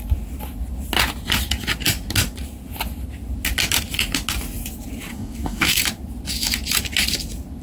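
Plastic disc cases and their paper inserts being handled: irregular clicks and taps with short scratchy rustles, the biggest around the middle.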